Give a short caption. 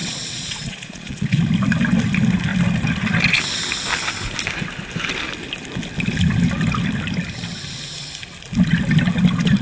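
Scuba diver breathing through a regulator underwater: a short hiss on each inhale.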